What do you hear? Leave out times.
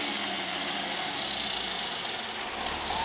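MAN 8x8 trial truck's diesel engine running steadily as it crawls through deep sand.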